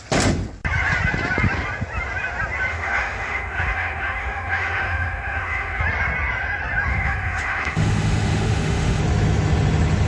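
A sharp knock about half a second in, then a large flock of geese flying over, many birds honking at once. The honking stops about seven and a half seconds in and a low steady rumble takes over.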